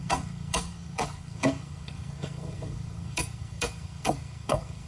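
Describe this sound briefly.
Machete blade striking a green bamboo tube.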